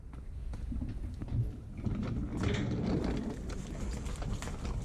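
Wheeled oil drain caddy rolled across a concrete floor: a low rumble of its casters with many small knocks and rattles, getting louder over the first couple of seconds.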